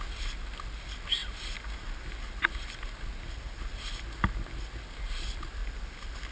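Low steady rumble of wind and movement on a body-worn action camera's microphone, with soft crunches of footsteps in snow and a few short sharp clicks, the loudest about midway.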